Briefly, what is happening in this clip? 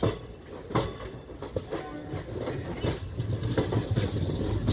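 Railway carriages rolling on the track, their wheels clacking over rail joints in irregular knocks over a low rumble.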